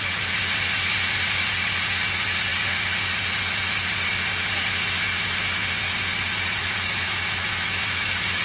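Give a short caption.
Garratt steam locomotive standing with a steady hiss of steam, and a low, fast throb underneath that does not change.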